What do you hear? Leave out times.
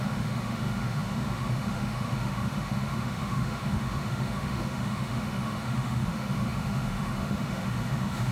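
Steady whir of a hot-air rework station's blower, with a faint steady whine over a low hum.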